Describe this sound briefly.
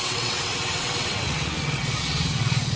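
A power tool grinding or cutting.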